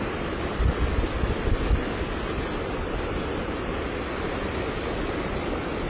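River rapids rushing steadily, an even wash of whitewater noise, with a few low thumps between about a half and two seconds in.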